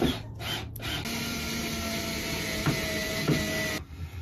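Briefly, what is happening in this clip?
A few light clicks and knocks.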